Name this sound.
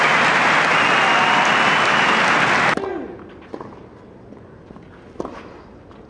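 tennis rally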